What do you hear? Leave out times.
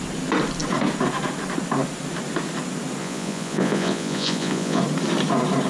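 Irregular light scratching, rustling and small taps of hand-cleaning work on car parts.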